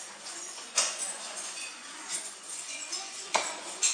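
Metal fork clinking against ceramic plates while eating: several sharp clinks with a brief ringing, the loudest about a second in and two more near the end.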